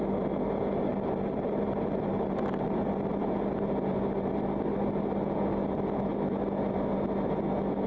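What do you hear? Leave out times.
Kawasaki Ninja 300's parallel-twin engine heard from a camera on the bike, over wind and road noise.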